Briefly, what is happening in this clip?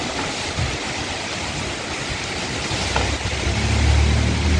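Strong wind blowing in gusts, a steady rushing hiss that swells and eases.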